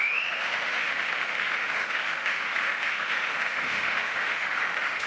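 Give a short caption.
Audience applauding steadily.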